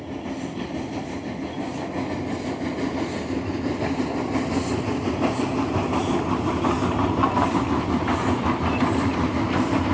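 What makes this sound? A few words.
train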